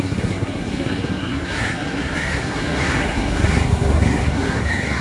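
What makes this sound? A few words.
crow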